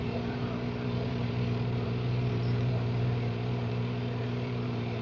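Steady low electrical hum with a faint hiss underneath, with no other sound.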